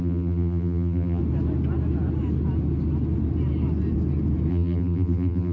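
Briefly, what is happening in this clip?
Steady low drone of a jet airliner's engines and rushing air heard from inside the passenger cabin during the climb after takeoff.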